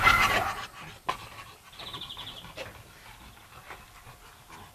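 Dogs play-fighting: a sharp click as the sound cuts in, then a loud outburst of dog noise lasting under a second, followed by fainter scuffling sounds.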